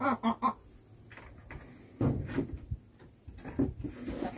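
Chickens clucking at the start and again near the end. In between come a few knocks and clunks as a flat panel coop heater is handled and set in place.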